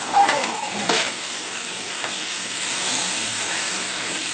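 Flour-coated beef roast and sliced onions sizzling in a hot enameled cast-iron Dutch oven while the onions are stirred with a fork, browning the meat for pot roast. The sizzle gets stronger about two and a half seconds in.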